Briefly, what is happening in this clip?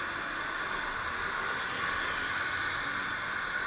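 Steady riding noise from a motor scooter moving along a city road: engine, tyre and wind noise blended into an even hum, with passing traffic.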